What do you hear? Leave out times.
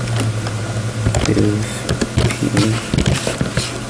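Typing on a computer keyboard: irregular key clicks in short runs, over a low steady hum.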